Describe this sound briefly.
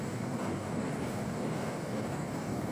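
Electric motor and propeller of a ParkZone Spitfire RC model plane running steadily in flight, heard up close from the cockpit, a droning hum that drifts slightly in pitch over a constant rush of air noise.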